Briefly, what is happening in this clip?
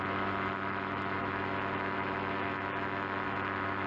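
A paramotor trike's two-stroke Vittorazi Moster engine and propeller running in flight.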